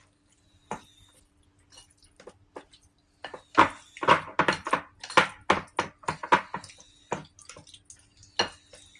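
Raw chicken pieces being squeezed and mixed by hand in a wet marinade on a plate: a run of quick wet squelches and clicks, thickest from about three and a half seconds in to seven and a half, with one more near the end.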